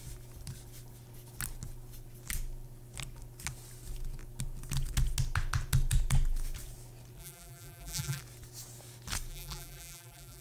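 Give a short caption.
Thick, soft slime being kneaded and pressed by hand, giving sticky clicks and small pops.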